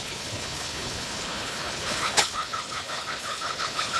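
Two sharp chops of a big knife cutting meat on a wooden stump, about two and a half seconds apart, over a steady hiss. Between and around them a bird calls in a quick repeated run.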